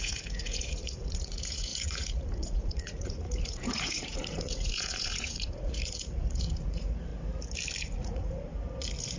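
A thin stream of water poured onto a bonsai pot's granulated brick substrate, splashing and trickling in uneven spurts. It is the thorough first watering after repotting, soaking the whole substrate.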